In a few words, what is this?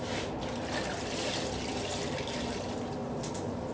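sponge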